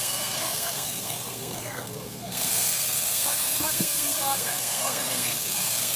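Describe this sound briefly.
Chainsaw cutting into a block of ice, a steady loud hiss of shaved ice.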